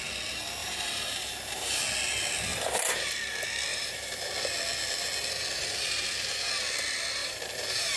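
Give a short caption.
Small motor and plastic gear mechanism of a face bank toy running, with a couple of sharp clicks.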